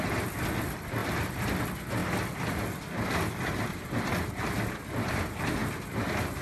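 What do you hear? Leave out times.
New Holland small square baler running while baling hay.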